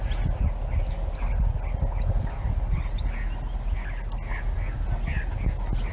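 Wind rumbling and buffeting on the microphone, with faint short bird chirps scattered through.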